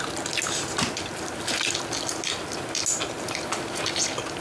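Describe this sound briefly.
Wet eating sounds of stir-fried instant noodles being slurped and chewed, in many short irregular bursts, with scattered light clicks of chopsticks against cups and dishes.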